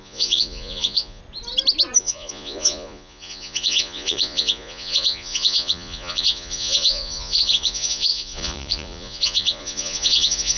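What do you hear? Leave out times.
European goldfinch singing: a long run of fast, high twittering chirps and trills.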